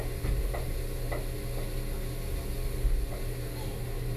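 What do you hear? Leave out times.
Electric cog railway train running up the line, heard from the driver's cab: a steady hum from the traction motors and running gear, with a few light, irregular clicks and knocks.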